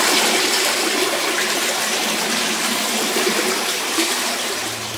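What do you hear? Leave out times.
Muddy floodwater rushing steadily through a corrugated metal culvert pipe, heard from inside the pipe.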